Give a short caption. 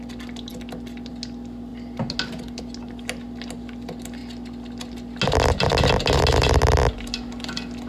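Seasoning shaken from a plastic shaker-top container into a measuring spoon. There are two loud bursts of shaking noise.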